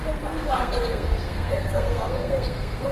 Xinyi Rd., Xizhi Dist., New Taipei City - in front of the station